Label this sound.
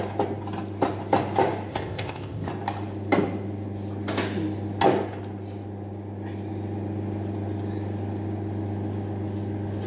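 frying pan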